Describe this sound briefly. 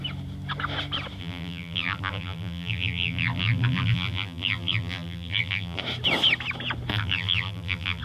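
Fowl clucking.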